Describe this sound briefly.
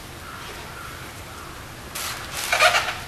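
Plastic wrapping and a cardboard box rustling in short bursts as an aluminum radiator is lifted out of its shipping box.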